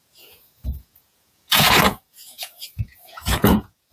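A few short plastic knocks and scrapes as a Parkside 20 V 2 Ah battery pack is pulled off its charger and handled. The loudest come about two seconds in and just before the end.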